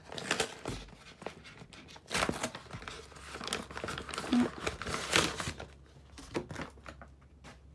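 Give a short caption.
Packaging being crinkled and rustled by hand as it is opened, with scattered sharp clicks.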